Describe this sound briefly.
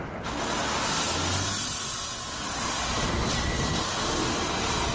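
Street traffic noise: a loud, steady rush.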